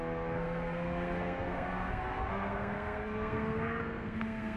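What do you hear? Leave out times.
Kawasaki Ninja ZX-10R inline-four engine running through an SC Project CRT exhaust under riding load.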